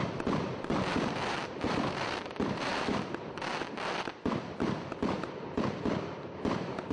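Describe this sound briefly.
A 72-shot consumer fireworks cake with 25 mm tubes firing a continuous barrage.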